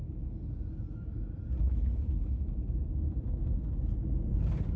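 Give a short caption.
Airliner cabin noise on landing: steady engine and airflow noise.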